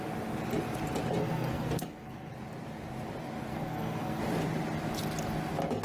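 Quench oil flaring up and burning in a steel ammo can around a red-hot forged hammer head: a steady rushing hiss that drops off suddenly about one and a half seconds in, with a few light knocks.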